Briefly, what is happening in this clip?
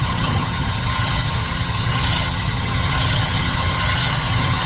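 Eicher 485 tractor's three-cylinder air-cooled diesel engine running under load as it tows a fully loaded trolley.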